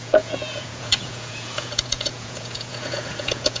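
Scattered light clicks and taps of composite blocks and button-head bolts being handled and fitted against a chainsaw mount. The loudest click comes about a third of a second in, with a few quieter ticks near the end.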